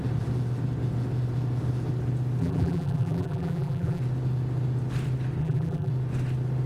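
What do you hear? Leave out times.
Detroit Diesel 6V71N two-stroke V6 diesel of a 1982 GMC New Look bus running under way, a steady low drone heard from inside the cabin.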